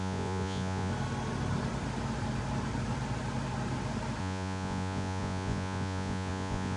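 Vehicle engine idling steadily, heard from inside the cabin as a low, even hum.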